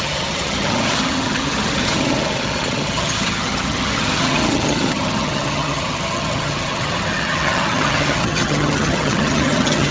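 A Volkswagen car's engine idling with a steady low rumble. Near the end, aluminium foil crinkles in a few sharp clicks as a flattened foil packet is pulled from beside the tyre and opened.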